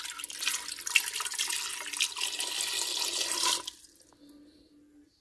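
Water poured from a jug into a Cookeo multicooker's non-stick inner bowl over eggs, splashing steadily for about four seconds and then stopping abruptly: the bowl being filled before pressure-cooking.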